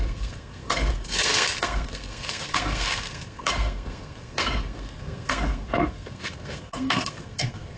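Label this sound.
forging hammer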